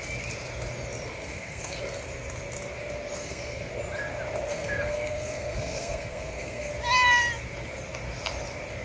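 A kitten meows once, short and high-pitched, about three-quarters of the way in; otherwise near silence.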